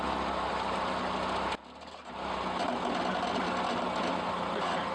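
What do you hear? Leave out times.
Subaru Forester engine running steadily with the centre differential unlocked, so the drive goes to the lifted front passenger wheel and the car does not climb.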